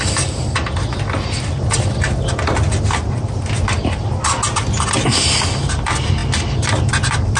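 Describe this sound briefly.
Rubber edge trim being worked by hand onto a sheet-metal chassis bracket: scattered light scrapes and clicks over a steady low hum.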